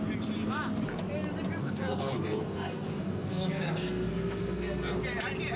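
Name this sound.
bus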